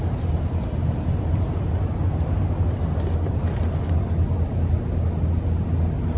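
Outdoor ambience by still water: a steady low hum under scattered, faint, high-pitched chirps and ticks, several a second.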